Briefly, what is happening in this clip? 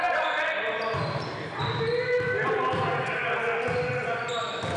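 Basketball bouncing and players' feet striking the floor during a game in a large gym, with many sharp impacts, and players' voices calling out across the court.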